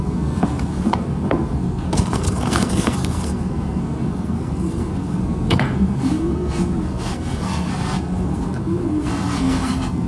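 Hand-shaping momo dough: a wooden rolling pin tapping and rubbing on a cutting board, with light clicks and soft scrapes of dough, over a steady low hum. A short wavering hum comes twice near the middle.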